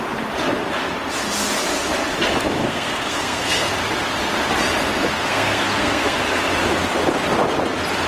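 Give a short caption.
Freight wagons rolling past: a steady rumble of wheels with clattering over rail joints and a few brief high wheel squeals.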